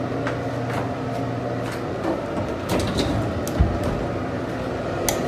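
A closet door being handled and shut: scattered light knocks and rubbing, then two sharp latch clicks near the end, over a steady low hum.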